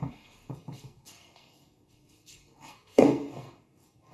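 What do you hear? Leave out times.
A plastic gallon jug of glue being handled and tipped to pour into a plastic bowl.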